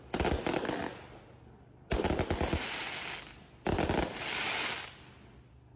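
Fireworks cake firing three volleys of rapid-fire bangs, each trailing off into crackling from the aerial effects. The sound fades out about five seconds in as the cake finishes.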